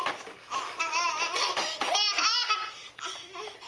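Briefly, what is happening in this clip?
One-year-old toddler laughing hard in three long bouts, the pitch wobbling up and down through each bout.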